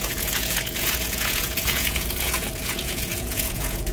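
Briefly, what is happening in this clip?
Small plastic bags of diamond painting drills crinkling continuously as they are handled and sorted.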